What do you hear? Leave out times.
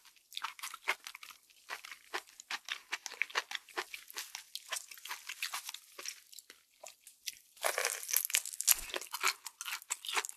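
Close-miked chewing of raw flatfish sashimi: a dense run of wet mouth clicks and crunches from the firm, springy flesh.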